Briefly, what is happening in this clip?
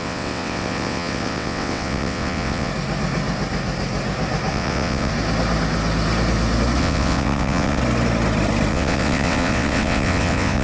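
Homemade logging truck's engine running, growing steadily louder and deeper over the stretch.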